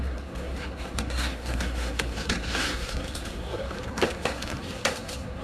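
Scissors cutting through the plastic wrapping of a courier parcel, with the plastic crinkling and a couple of sharper snips or clicks between about three and a half and four and a half seconds in.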